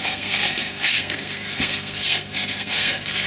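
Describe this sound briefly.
Cloth rubbing and wiping a wet steel axe head dry, in short uneven scuffing strokes.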